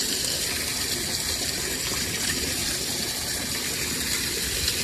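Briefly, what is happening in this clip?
Standing street water gushing steadily down a storm drain that has just been cleared of leaf muck.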